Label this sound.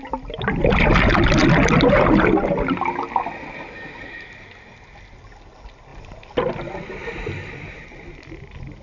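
water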